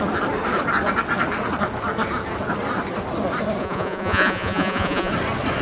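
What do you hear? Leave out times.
A large flock of domestic ducks quacking continuously, many calls overlapping with no pause.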